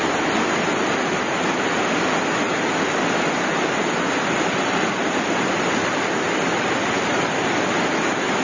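Steady, even rush of water in a typhoon flood, from heavy rain and flowing floodwater.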